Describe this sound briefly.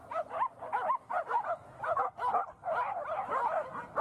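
A pack of hunting dogs held on leads, yelping and whining all together in a dense chorus of short, high, bending calls that overlap without pause.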